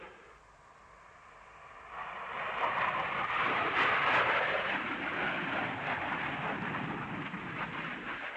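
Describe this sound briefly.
Jet noise of a Panavia Tornado flying low, its twin Turbo-Union RB199 turbofans.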